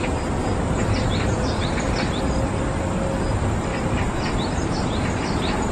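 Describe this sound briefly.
Outdoor ambience: a steady low background noise with many short, scattered high chirps throughout.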